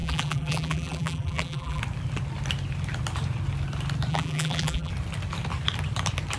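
Several cats crunching dry kibble: a quick, irregular run of small crisp clicks, over a steady low hum.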